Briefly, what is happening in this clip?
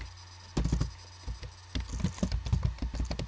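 Typing on a computer keyboard: several runs of quick key clicks with short pauses between them.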